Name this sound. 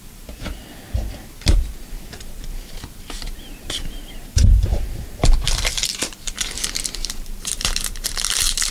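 card pack wrapper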